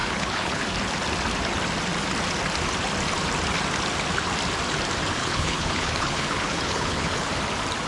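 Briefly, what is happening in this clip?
Fast-moving river water rushing steadily over rocks.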